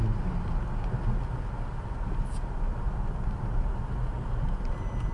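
A car driving, heard from inside the car through a dashcam microphone: steady low engine and road noise.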